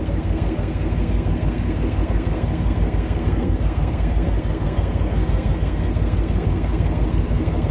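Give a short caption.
The little engine of a small wooden passenger ferry boat running steadily under way, a low even drone heard from on deck.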